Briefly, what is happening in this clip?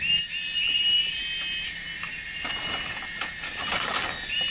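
Tropical forest ambience.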